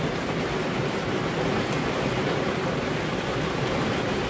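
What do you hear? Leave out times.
Steady rain falling, an even hiss without a break.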